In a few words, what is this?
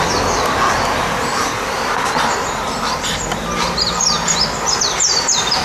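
heron chicks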